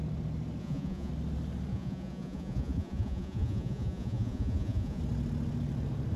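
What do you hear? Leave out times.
Airboat engine and propeller running steadily as the boat cruises through floodwater.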